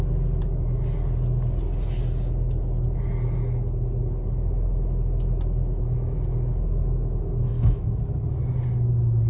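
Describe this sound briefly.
Low steady rumble of an automatic rollover car wash, heard from inside the car's cabin as the brush gantry travels over the car.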